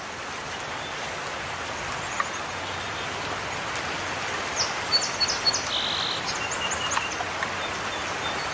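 Steady rush of a river flowing over a stony bed, with a few short, high bird chirps about halfway through.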